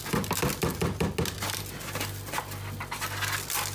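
Granulated sugar poured from a paper bag into a stainless steel saucepan, the bag crinkling as it is shaken empty: a quick run of crackles in the first second and a half, then lighter rustling.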